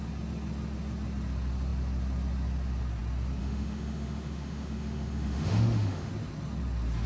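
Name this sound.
car engine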